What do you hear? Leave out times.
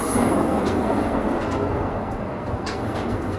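Keikyu 1000 series (1890 subgroup) electric train running at speed: a steady rumble of wheels on rail with scattered clicks and a few thumps over the track.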